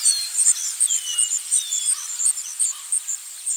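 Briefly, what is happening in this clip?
Birds and insects.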